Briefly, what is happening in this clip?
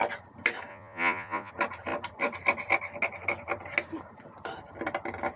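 Tailoring scissors snipping through saree fabric, many short cuts in quick, uneven succession, trimming away the excess cloth around the lined blouse panel.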